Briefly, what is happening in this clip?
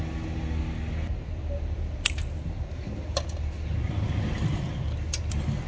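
Steady low rumble outdoors.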